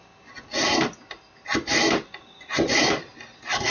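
Kitchen knife slicing a carrot into thin strips on a wooden cutting board: four slow cuts, about one a second.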